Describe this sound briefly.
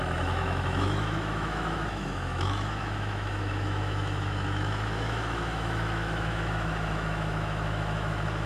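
Kubota M6040SU tractor's four-cylinder diesel engine running steadily under load in deep paddy mud.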